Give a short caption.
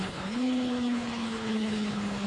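Onboard sound of a Honda CBR Fireblade's inline-four engine at speed on a race track, its revs climbing and falling as it accelerates and shifts gear, over steady wind rush.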